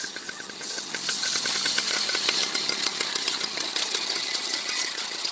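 Small engine of a radio-controlled scale warbird model running at low throttle as it rolls across the grass after landing. It is faint, growing louder about one and a half seconds in and easing off toward the end.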